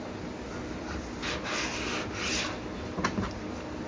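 Hands rubbing and shaping soft bread dough on a floured mat: two soft rubbing swishes, then a small sharp click a little after three seconds in.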